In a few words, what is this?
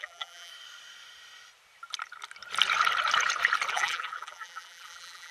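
waves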